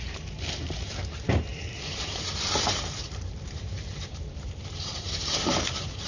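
A plastic action figure being handled and turned in the hands, with faint rustling and crinkling. There is one sharp click about one and a half seconds in and two softer clicks later.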